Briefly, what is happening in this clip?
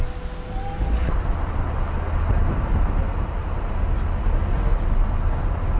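Steady low rumble of a moving vehicle heard from inside, with engine and tyre noise while driving.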